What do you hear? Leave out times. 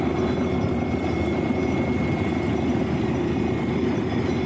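Borewell drilling rig and its truck-mounted air compressor running steadily during drilling: a loud, even machine noise with a faint high whine through it.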